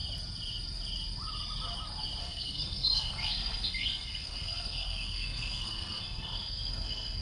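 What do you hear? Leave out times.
Steady high-pitched insect chorus.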